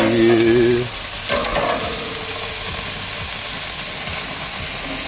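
Bratwursts sizzling on a gas grill, their fat dripping and flaring up in the flames, a steady hiss throughout. A man calls out a drawn-out "hey" in the first second.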